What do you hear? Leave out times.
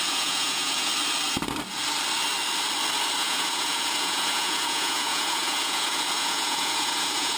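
Homemade turbojet built from a small turbocharger, running steadily: a loud rushing noise with a faint whine.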